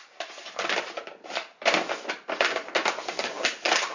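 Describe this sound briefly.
Wrapping paper crinkling and rustling as it is pressed, smoothed and folded around a large box, in quick irregular crackles.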